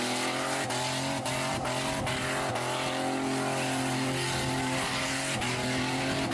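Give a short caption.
Holden VN Commodore's Buick V6 held at high revs through a burnout, its note wavering as the spinning rear tyres squeal and scrub.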